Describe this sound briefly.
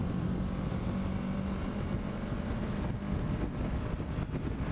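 Kawasaki Ninja 650's parallel-twin engine running under way, heard over wind rush.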